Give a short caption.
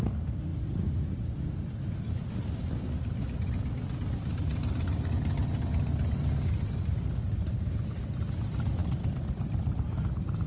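Many V-twin cruiser motorcycles running at low revs as they ride slowly past in a line, their engines overlapping into a loud, steady low rumble.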